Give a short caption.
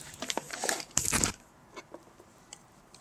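Handling noise from a drilled PVC pipe being picked up over paper: light clicks and rustles.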